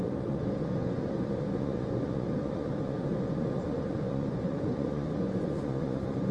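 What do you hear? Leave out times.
Steady cabin noise of an Embraer 190 airliner with its GE CF34 turbofans at idle while the aircraft holds before take-off: an even hum with a thin steady whine over it.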